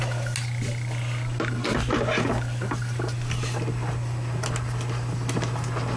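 Evolution Advanced manual die-cutting machine being hand-cranked, feeding a die-and-plate sandwich through its rollers with little noise of its own. A cluster of plastic clicks and knocks comes about one to two seconds in, with a few lighter ticks later, over a steady low hum.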